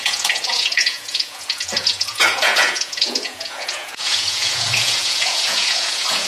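Hot cooking oil crackling and sizzling in an aluminium wok, with scattered sharp pops and clicks as fried battered chicken is lifted out on a wire spider strainer. About four seconds in, it gives way to a steady, even hiss.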